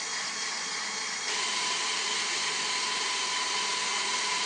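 Electric motors of a Cyclops bomb disposal robot's arm and gripper whirring steadily as they run several motions at once, stepping up a little in level about one and a half seconds in.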